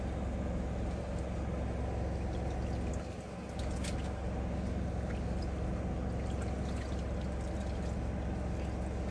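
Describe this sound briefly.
Water trickling and pouring in a portable twin-tub washer as wet, rinsed laundry is handled, over a steady low machine hum.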